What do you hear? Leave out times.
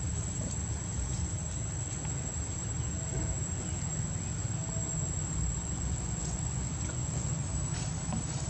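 Steady high-pitched insect drone, unbroken throughout, over a low rumble and a few faint clicks.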